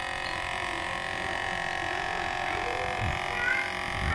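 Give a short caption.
Small electric motor spinning a fan inside a homemade plastic-bottle dryer: a steady, even whirring hum that does not change in pitch.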